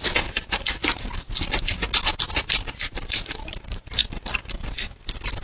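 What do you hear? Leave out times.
Close-miked chewing of chili-oil-coated skewered food such as enoki mushrooms: a steady run of rapid small wet clicks and smacks from the mouth.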